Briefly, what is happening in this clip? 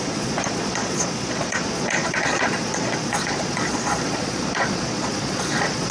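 Small plastic toy pizza pieces clicking and tapping against a toy plastic frying pan as they are fitted into place.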